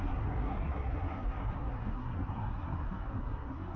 Berlin: Vermessungspunkt Friedel- / Pflügerstraße - Klangvermessung Kreuzkölln ::: 12.07.2012 ::: 04:26
Berlin, Germany, July 2012